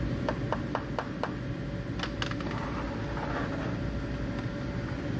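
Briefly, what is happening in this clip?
Steady mechanical hum of the shop's background noise.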